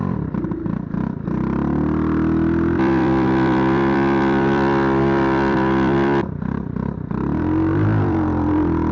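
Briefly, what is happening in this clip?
110 cc single-cylinder four-stroke quad engine revving up and down under load as the quad is ridden.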